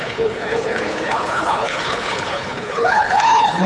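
Voices of spectators and players calling out and shouting during a youth ice hockey game, over the scrape of skates on the ice. The calls grow louder about three seconds in.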